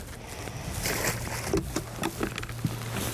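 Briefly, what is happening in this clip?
Scattered knocks and clicks of someone moving about and handling gear on a bass boat's deck, over a steady low hum.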